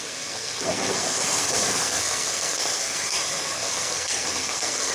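Mutton pieces sizzling as they fry in hot oil in a stainless-steel karahi on high heat. The sizzle gets louder about a second in as more meat goes in, with a few light clinks of a steel ladle.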